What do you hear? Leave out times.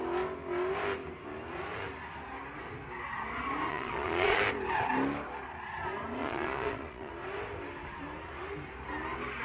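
Cars spinning donuts: engines revving up and down over and over, with tires squealing and skidding on the pavement. The first is a red Dodge Charger.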